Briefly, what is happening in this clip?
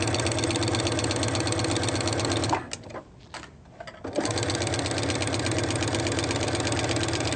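Brother sewing machine stitching at a steady fast pace.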